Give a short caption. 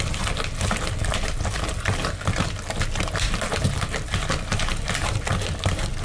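Thick batter being whisked by hand in a bowl.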